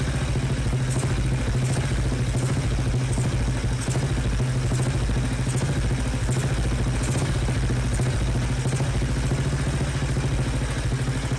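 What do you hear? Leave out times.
1952 BSA B31's 350 cc single-cylinder four-stroke engine running at a steady, loud idle, freshly started after five years laid up.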